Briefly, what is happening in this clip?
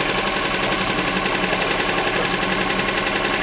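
Boat's outboard motor running steadily at trolling speed, a constant low drone.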